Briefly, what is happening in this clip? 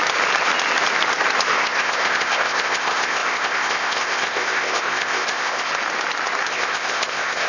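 Large audience applauding steadily: dense, sustained clapping from many hands.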